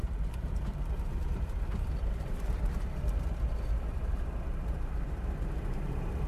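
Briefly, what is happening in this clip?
VAZ-2121 Niva's four-cylinder petrol engine running steadily.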